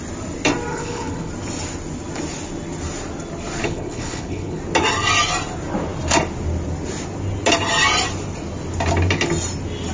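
Nimki frying in hot oil with a steady sizzle, while a metal utensil knocks and scrapes against the pan several times, loudest in the second half.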